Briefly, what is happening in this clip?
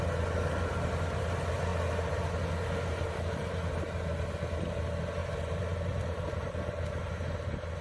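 Kubota DC-105X combine harvester's diesel engine and machinery running as it cuts rice, a steady low hum that grows louder as the machine comes close.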